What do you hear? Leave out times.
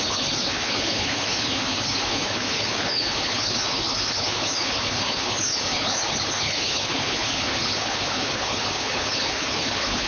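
Songbirds chirping faintly over a steady background hiss.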